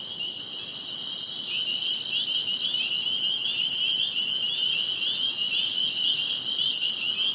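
A chorus of crickets chirping steadily, a night-time soundscape played as the act's opening, fading up as it begins. A few faint ticks sit over it.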